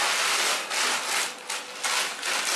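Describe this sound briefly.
Clear plastic bag crinkling in quick, irregular rustles as a wrapped part is pulled out of it and unwrapped.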